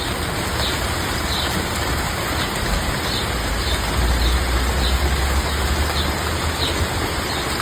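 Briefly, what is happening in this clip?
Heavy rain falling steadily on leafy trees and a lawn, an even hiss of rainfall.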